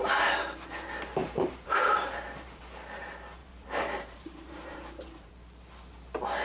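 A man breathing hard under strain, forcing out sharp breaths about every two seconds, some with a low strained vocal edge, as he bench presses a pair of heavy 120-pound dumbbells.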